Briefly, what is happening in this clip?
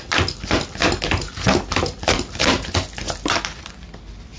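A tarot deck being shuffled by hand.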